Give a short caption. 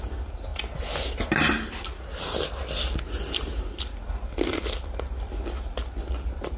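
A person eating with their hands: irregular chewing, lip smacks and crunches, broken by two brief dropouts.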